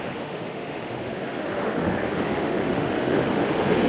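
Surf breaking and washing up a sandy beach, a steady rush of water that grows slightly louder toward the end.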